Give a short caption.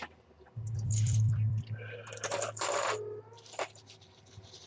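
Disposable absorbent pad rustling and crinkling in irregular bursts as it is handled and tugged at its edges, with scattered small clicks and taps.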